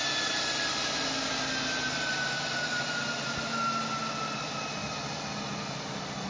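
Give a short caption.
Spindles of a three-spindle CNC router running with a steady whine over a rush of noise.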